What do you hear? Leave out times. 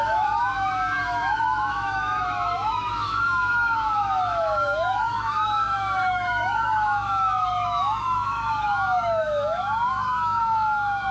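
Sirens of several fire trucks wailing together, each rising and falling out of step with the others, over a low engine rumble.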